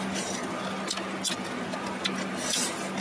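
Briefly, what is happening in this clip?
Eating sounds at a table of oysters and salted crab: about six sharp, separate clicks and taps from chopsticks, shells and mouths, over a steady low hum.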